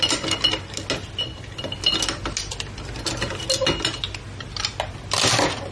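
Paintbrushes with wooden handles clicking and rattling against each other and a glass jar as a few are picked out: a string of light irregular taps, with a louder clatter near the end.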